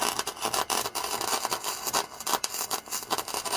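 Wire-feed welder arc crackling and sizzling steadily as a scrap steel strip is welded onto a metal door plate.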